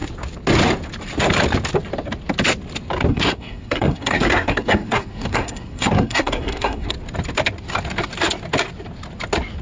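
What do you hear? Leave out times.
Irregular metal clanks, knocks and rattles as an outdoor air-conditioner unit is pulled apart by hand for scrap.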